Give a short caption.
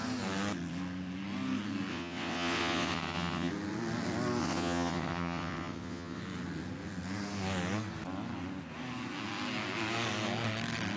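250cc motocross bikes revving hard as they ride past one after another, engine pitch rising and falling quickly as the riders work the throttle and shift.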